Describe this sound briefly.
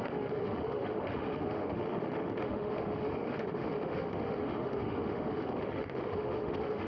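Steady rush of wind on the microphone of a camera on a road bicycle riding at about 24 to 30 mph, mixed with road noise, over a steady hum.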